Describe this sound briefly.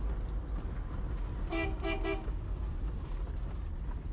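Steady engine and road rumble of a 1997 Maruti 800's 796 cc engine on the move.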